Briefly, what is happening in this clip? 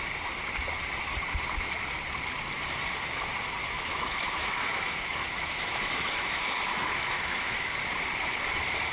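High, fast floodwater of a river running steadily through rapids around a whitewater kayak, with a few short sharp clicks scattered through.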